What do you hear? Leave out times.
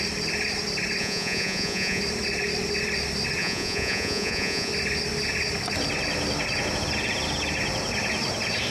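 Chorus of forest insects such as crickets or cicadas: a steady drone that pulses rapidly.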